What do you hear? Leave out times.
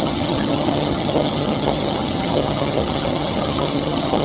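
Steady heavy rain layered with a bubbling, stream-like trickle of water.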